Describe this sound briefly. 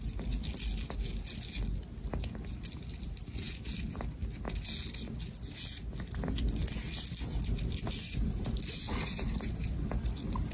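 Sugar gliders biting and chewing a piece of fruit.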